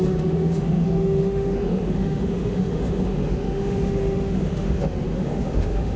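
Cabin noise of an Airbus A320-214 rolling on the ground just after touchdown, heard from a seat over the wing: its CFM56 engines run at idle with a steady whine that rises slightly, over a continuous low rumble.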